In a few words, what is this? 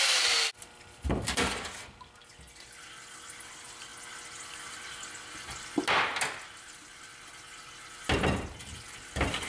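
angle grinder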